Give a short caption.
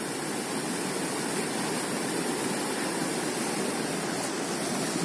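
Fast mountain river rushing over boulders in white-water rapids, a steady, unbroken rush of water.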